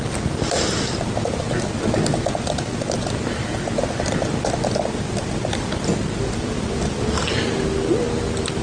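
Typing on a computer keyboard: irregular key clicks, with two sharper, louder keystrokes about half a second in and about four and a half seconds in.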